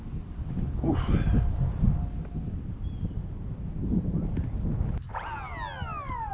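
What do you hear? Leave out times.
Electric ducted fan of a 3D-printed PETG F-35C model jet, with wind rumbling on the microphone.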